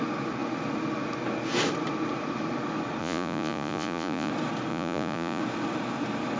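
Steady whirring hum of a running Camp Chef pellet grill, its fan going at cooking temperature, with one light click about one and a half seconds in.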